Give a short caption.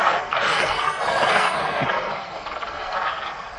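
Skis sliding and scraping over hard, icy packed snow on a downhill run.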